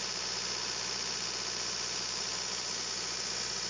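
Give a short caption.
Caterpillar 3054 naturally aspirated four-cylinder diesel engine in a portable air compressor, running steadily, with a steady high-pitched whine over it.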